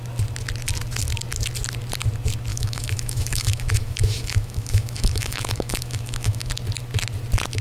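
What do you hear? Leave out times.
Adhesive tape worked on a foam-covered microphone up close.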